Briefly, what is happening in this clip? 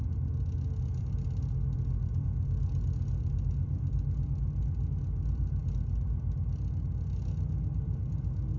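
GE diesel locomotive engines running under load as the train gets moving.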